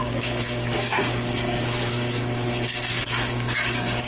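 Cooking utensil scraping and tossing sotanghon noodles in a pan, a few short scrapes and clicks about half a second in and again around two and a half and three and a half seconds in, over a steady low hum.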